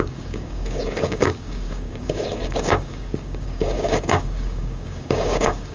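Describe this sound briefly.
Irregular sharp knocks and taps, about ten of them.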